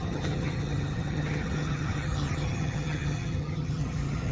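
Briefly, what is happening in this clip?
Cat 323GC excavator's diesel engine running steadily under load while digging and loading soil, with a few short knocks over the engine noise.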